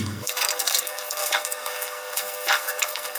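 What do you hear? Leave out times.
Eating sounds: a fork clicking and scraping in aluminium foil trays of macaroni béchamel, with chewing and mouth noises, heard as irregular soft clicks over a faint steady hum.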